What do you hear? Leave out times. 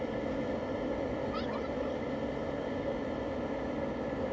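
Propane jet burner of an outdoor crawfish-boil cooker running steadily under a large aluminum stockpot, an even, unbroken rushing noise. It is heating the pot of seasoned water, which has not yet come to a boil.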